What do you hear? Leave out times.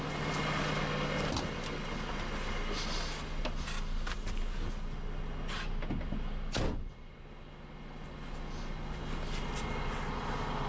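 Garbage truck's diesel engine running steadily.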